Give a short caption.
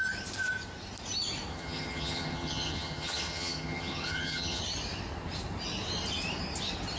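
Wild birds calling in the morning: a constant scatter of high chirps and twitters.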